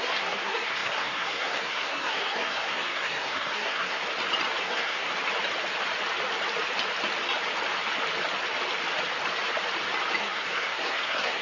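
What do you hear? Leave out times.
Shallow stream running over rock, a steady rush of water, with a few light clinks as cups and plates are washed in it.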